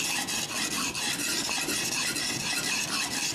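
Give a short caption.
Kitchen knife blade stroked back and forth over a wet whetstone in steady repeated strokes, a continuous gritty rasping, as the dull edge is sharpened.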